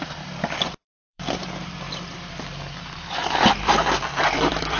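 Jeep YJ Wrangler engine running under load as it crawls over rock, cut off briefly about a second in. Past the middle the engine works harder and a tyre spins, scrabbling and flinging gravel and mud with a flurry of knocks.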